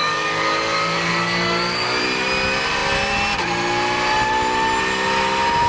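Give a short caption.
Porsche 911 GT3 Cup (991) race car's flat-six engine heard from inside the cockpit under racing load. Its pitch rises and falls repeatedly with the gear changes and corners.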